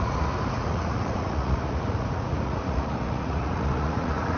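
Motorcycle on the move through traffic: a steady, dense rush of engine, road and traffic noise with no distinct events.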